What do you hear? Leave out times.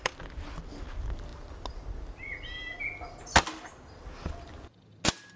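Remington Express break-barrel .177 spring-piston air rifle being handled and fired: sharp clicks as it is cocked and the barrel is snapped shut.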